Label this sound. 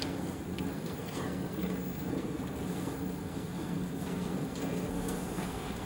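ambient noise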